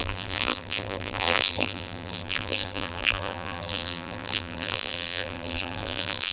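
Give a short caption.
Close-up eating sounds of blue swimmer crab legs being bitten, cracked and sucked, with many sharp irregular cracks of shell and wet chewing.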